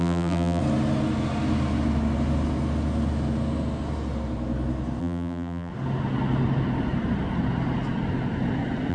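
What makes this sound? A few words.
fire engine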